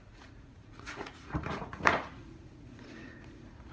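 A hardback picture book being handled as its page is turned: a few soft paper rustles and knocks, with one sharp tap about two seconds in.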